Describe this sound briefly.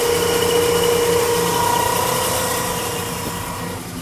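1983 Chevrolet Caprice engine idling warm with a steady pump-like whine over the idle, a noise the owner guesses is the water pump.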